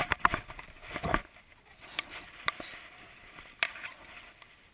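Sharp knocks and rattles as a fish in a rubber-mesh landing net is brought aboard a skiff, the net and flopping fish knocking against the boat. A quick cluster of knocks in the first second and a half, then a few single sharp clicks.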